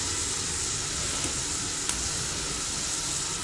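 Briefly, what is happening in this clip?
Chestnuts roasting on a wire grill over glowing charcoal in a hibachi: a steady sizzling hiss with a few faint ticks.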